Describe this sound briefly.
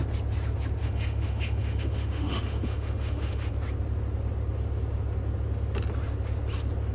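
Cloth wiping and rubbing over the plastic overhead console of a semi truck cab, heard as faint irregular scrapes and handling noise, over a steady low hum.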